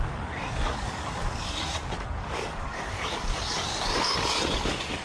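Cheap electric RC car driving over gravel and dry leaves, its motor whining up and down in short bursts with the throttle, with a louder stretch about four seconds in.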